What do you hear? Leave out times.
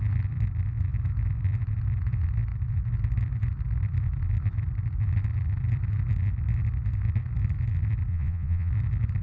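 Roller ski wheels rolling over coarse asphalt, a steady loud rumble picked up by a camera mounted on the ski, with faint scattered ticks throughout.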